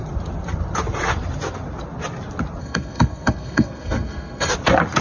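Steel machete chopping into a tin can of preserved food on a plywood board: a series of sharp knocks and metal clinks, the loudest about five seconds in.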